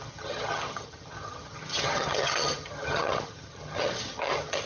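Motorcycle indicator wires and their bullet connectors being pulled through a hole in the body panel under the seat: soft scraping and rustling in a few short bursts, the loudest about two and a half seconds in.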